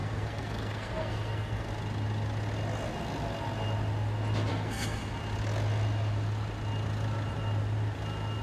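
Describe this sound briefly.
Steady low mechanical hum of an engine or machinery running, over outdoor background noise.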